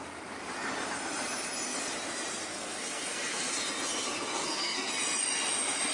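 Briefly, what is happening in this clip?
Double-stack container well cars of a freight train rolling past on the rails with a steady rumble, their wheels squealing in high, wavering tones.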